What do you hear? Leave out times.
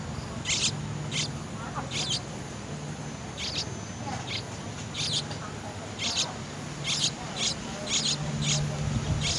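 Small birds chirping.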